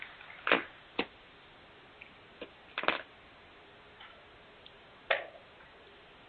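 Near-quiet snooker arena with a few sharp, separate clicks and knocks, a second or two apart, from snooker balls and cue being handled at the table.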